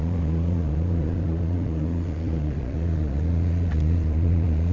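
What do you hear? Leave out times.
Steady low mechanical hum, like a running engine, over a background hiss.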